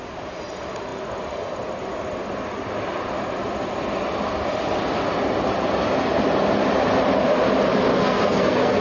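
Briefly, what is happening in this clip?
Electric-hauled container freight train passing close by, its wagons rumbling and clattering over the rails.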